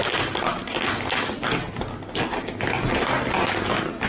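Foil freeze-dried meal pouch crinkling as it is handled, a string of small irregular crackles and taps.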